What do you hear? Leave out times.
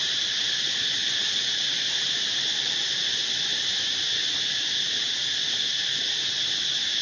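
Steady, unbroken high-pitched drone of a chorus of insects.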